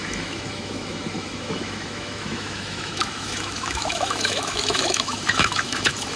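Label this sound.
water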